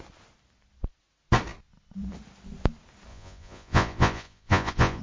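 Fist pounding on a door: one heavy bang about a second in, then a quick run of bangs in clusters over the last two seconds.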